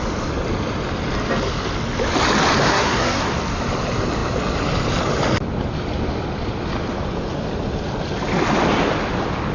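Surf washing onto a shallow sandy shore, swelling louder twice, with wind buffeting the microphone.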